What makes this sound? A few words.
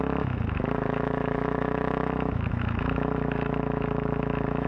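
dirt bike engine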